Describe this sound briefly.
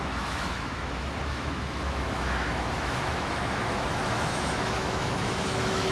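Road traffic passing, with a box truck driving by.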